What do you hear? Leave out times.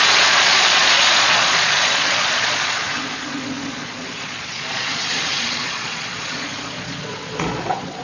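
Moong dal chilla batter sizzling on a hot tawa.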